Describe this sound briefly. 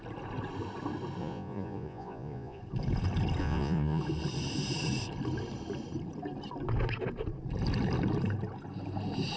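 A scuba diver breathing underwater through a regulator.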